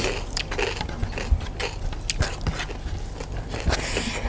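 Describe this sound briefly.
Close-up chewing and biting of pork curry with rice: irregular wet mouth clicks and crunches.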